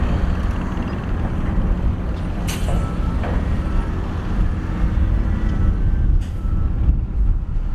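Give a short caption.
Heavy diesel earthmoving machinery running with a steady, deep engine rumble, with a few sharp clanks scattered through.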